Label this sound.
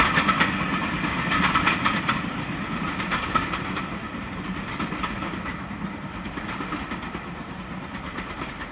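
train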